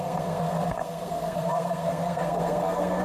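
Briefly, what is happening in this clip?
Jeep Scrambler's engine pulling at low speed as the Jeep crawls up over boulders.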